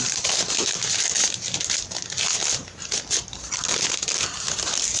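Gift packaging being handled and crinkled: a run of irregular rustles and crackles, with some tearing.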